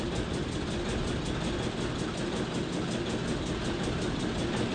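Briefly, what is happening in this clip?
ALCO S4 and S7 switcher locomotives idling together, their six-cylinder turbocharged 539 diesels running at a steady low idle.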